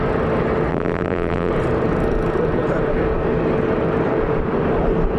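Airbus A320neo's CFM LEAP-1A turbofan engines running at idle, holding before the take-off roll: a steady drone with one held mid-pitched tone over a broad rumble.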